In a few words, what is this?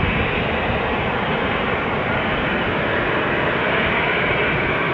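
jet airliner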